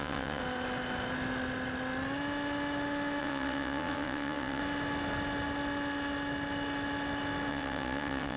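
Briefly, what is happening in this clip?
Bixler v1.1 foam RC plane's electric motor and pusher propeller running at high throttle, heard from the camera on the plane in flight: a steady buzzing drone over a hiss of air.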